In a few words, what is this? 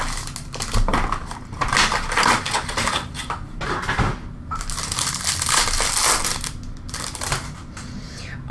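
plastic packaging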